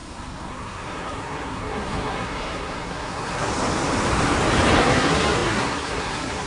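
Ocean waves washing on the shore. One wave builds to its loudest about halfway through and then recedes.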